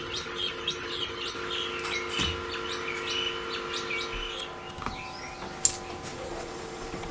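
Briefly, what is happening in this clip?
Small birds chirping and twittering over a faint steady hum.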